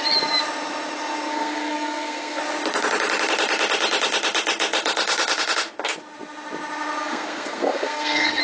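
Hammer blows in quick succession, about seven a second for roughly three seconds, driving a wedged wooden tenon down into its mortise; the tapping stops abruptly. A steady low hum runs under it.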